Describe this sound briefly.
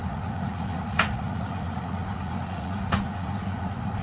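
A steady low hum.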